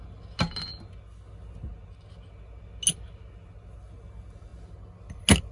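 Metal impact-wrench hammer assemblies being handled and lifted off a stainless-steel scale platform: a few scattered clinks and knocks, the loudest two close together near the end.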